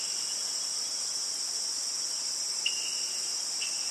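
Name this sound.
insect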